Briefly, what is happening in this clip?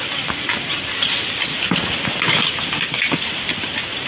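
Eating by hand: scattered small clicks, taps and smacks of fingers working through rice on a plate, and of chewing.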